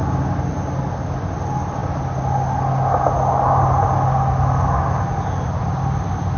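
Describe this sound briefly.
Steady, unbroken high-pitched drone of insects singing.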